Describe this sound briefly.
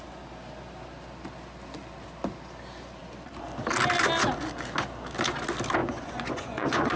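Cardboard and plastic packaging of a toy-car box being opened and pulled apart.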